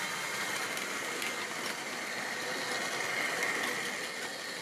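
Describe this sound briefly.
Model railway trains running on sectional track.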